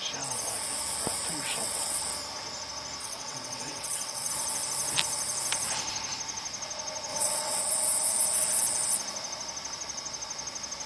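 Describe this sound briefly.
Night insects calling: a steady high trill.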